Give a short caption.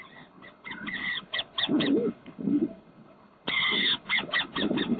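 Burrowing owl in its ground burrow giving harsh hissing screeches and rapid clicking chatter in several bursts.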